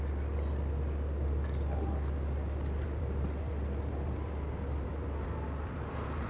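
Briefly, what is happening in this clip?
Steady low rumble of a large motor yacht's engines as it manoeuvres and begins to move off.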